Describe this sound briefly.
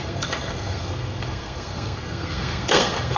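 Scattered clinks and knocks of kitchen bowls being handled on a counter: a steel bowl of cut yam pieces and plastic bowls.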